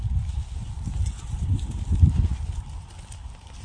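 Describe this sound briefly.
Gusty wind buffeting the microphone over the distant massed calling of a huge snow goose flock.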